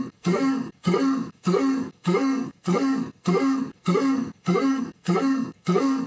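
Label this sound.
man's voice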